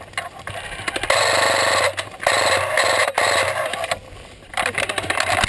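Airsoft M249 SAW electric gun firing on full auto, very close: three loud short bursts of fast mechanical rattle, each about a second long, then a quieter rapid rattle near the end. The gun is feeding badly; it is called jamming right afterwards.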